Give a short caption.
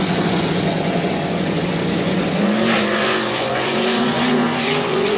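Ford Mustang drag car doing a burnout.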